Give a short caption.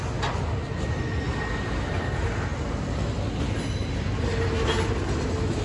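Double-stack intermodal container train's well cars rolling past: a steady, loud low rumble of steel wheels on rail, with thin held squeals from the wheels and a few sharp clicks.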